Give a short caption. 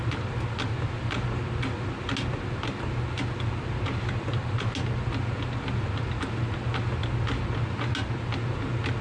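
A hand screwdriver turning a screw into the plastic housing of an Echo PB-250LN leaf blower, making a run of light, irregular clicks and ticks with a few louder ones, over a steady low hum.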